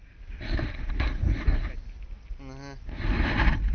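Wind buffeting an action camera's microphone in gusts, with a deep rumble, broken by a short voiced sound and a laugh near the end.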